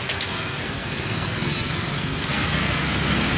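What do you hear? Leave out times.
Steady street traffic noise from passing vehicles, with a few brief high squeals scattered through it.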